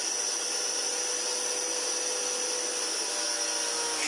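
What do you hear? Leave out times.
Kawasaki HPB-302 electric pressure washer running while spraying water: a steady motor-and-pump whine over a hiss.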